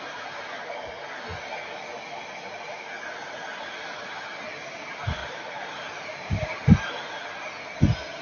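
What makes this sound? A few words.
hair dryer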